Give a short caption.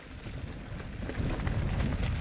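Mountain bike riding down a dirt singletrack: tyres on dirt and rock, with the bike's chain and frame rattling and clattering, and wind rushing over the camera microphone.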